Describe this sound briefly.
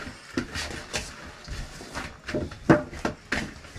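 Chapati dough being kneaded by hand in a stainless steel basin: irregular thumps and slaps as the dough is pressed and pushed around the metal bowl.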